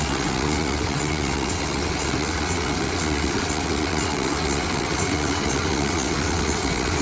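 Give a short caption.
Crop Star NSG 930 combine harvester running steadily while it cuts and threshes a standing rice crop: a continuous, loud drone of engine and machinery.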